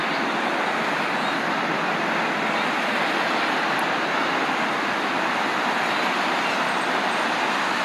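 Steady, even outdoor city background noise with no distinct events, the kind of wash that distant traffic makes.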